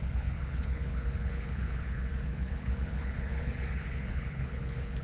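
Deutz combine harvester running: a steady low rumble with a faint, even hum over it.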